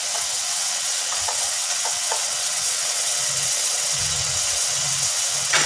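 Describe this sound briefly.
Chicken pieces sizzling in a metal pot, stirred now and then with a spatula scraping the pot.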